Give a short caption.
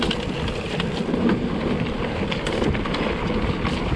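Mountain bike descending a rough trail, heard from a GoPro action camera: steady tyre rumble and wind on the microphone, with frequent rattles and clicks from the bike over the bumps.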